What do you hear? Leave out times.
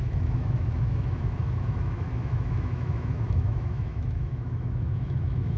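Steady low rumble of a car driving along at road speed, engine and tyre noise heard from inside the cabin.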